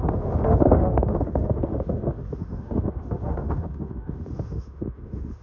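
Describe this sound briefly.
Wind buffeting the microphone outdoors.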